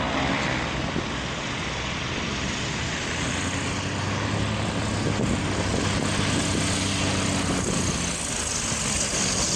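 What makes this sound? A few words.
propeller plane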